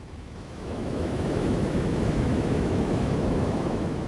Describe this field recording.
Sound of the waves, Aircraft flying through, The weather is very hot, Zoom H2n MS+XY